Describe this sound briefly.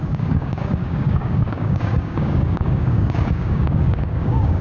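Aerial fireworks shells bursting in quick succession, with a continuous rattle of crackling and popping between the louder bangs.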